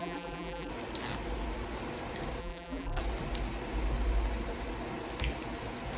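Close-miked wet chewing and squishing mouth sounds of someone eating soft barbecue chicken and mashed potatoes, with scattered small clicks and a sharp bump near the end.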